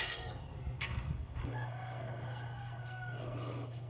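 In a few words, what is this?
rooster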